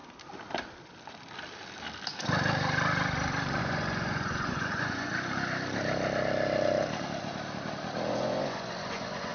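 Small two-stroke bicycle engine kit (66cc) catching with a few clicks first, then running steadily from about two and a half seconds in as the bike rides off. It gets louder in two short spells around the middle and quieter near the end.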